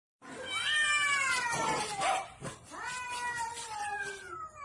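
Cats yowling at each other in a face-off: about three long, wavering yowls in a row, each sliding down in pitch, the threat calls of cats squaring up to fight. The yowls start after a brief silence at the very beginning.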